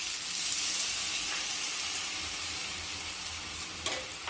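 Diced raw potatoes sizzling in hot oil in a kadhai just after being tipped in, a steady hiss that slowly eases. Two short clicks near the end.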